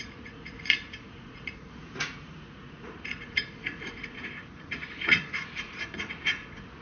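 Scattered light metallic clicks and taps as cap-head screws are set into a CNC router's Y-axis mounting plate and turned in finger tight. A brief rubbing scrape comes near the end.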